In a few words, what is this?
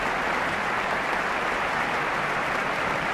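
applause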